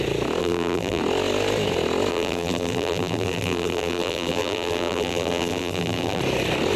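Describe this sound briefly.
Enduro motorcycle engine revving hard under riding, its pitch rising and falling again and again as the throttle is worked, heard from a helmet-mounted camera.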